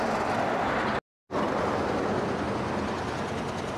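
Steady noise of highway traffic going past, with a brief gap of total silence a little over half a second in.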